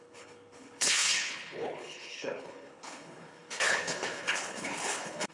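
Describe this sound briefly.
A cap or plug being worked off a water-supply pipe stub in a tiled wall.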